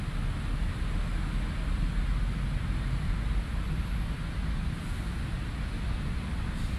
赤土崎公園, Hsinchu City - City Ambiences
Off hours, in the park, traffic sound, City Ambiences, Binaural recordings, Sony PCM D100+ Soundman OKM II